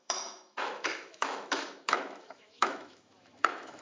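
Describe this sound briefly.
Hand hammers striking and breaking up the concrete cover of a tomb: about ten sharp blows at an uneven pace, some with a brief metallic ring.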